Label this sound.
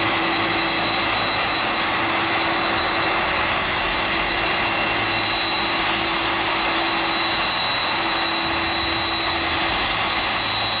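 jet engine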